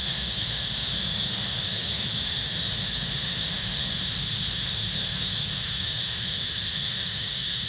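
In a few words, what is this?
insects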